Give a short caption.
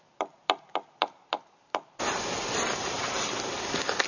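A knife blade chopping shallow notches into a wooden ridge pole.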